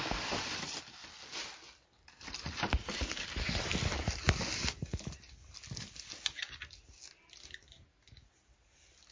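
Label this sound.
wrapping paper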